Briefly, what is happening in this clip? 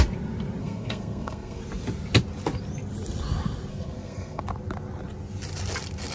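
Handling noises from making a sandwich.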